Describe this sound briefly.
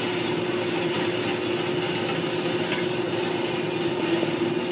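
Railroad ballast regulator working along the track, its diesel engine and machinery running steadily with a constant hum.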